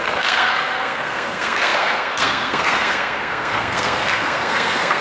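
Ice hockey being played: skating on the ice and several sharp knocks of sticks and puck, over the steady noise of the rink.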